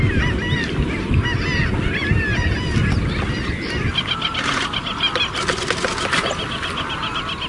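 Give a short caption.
Dense chorus of a large flock of wetland birds calling at once, many short calls overlapping without a break.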